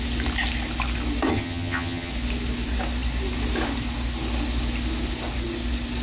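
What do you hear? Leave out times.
Hot water poured from a stainless-steel electric kettle into a mug holding tea bags and a spoon: a soft, steady trickle of water.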